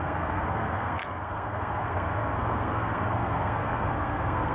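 Approaching diesel locomotive running steadily, its low engine hum and rumble slowly growing louder as it nears, with a single sharp click about half a second in.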